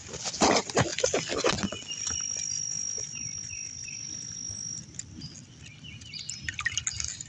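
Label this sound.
rustling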